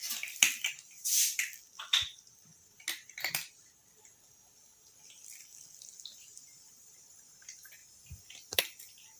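Cat crunching dry kibble eaten from a hand: irregular short, sharp crunches, with a quieter spell midway.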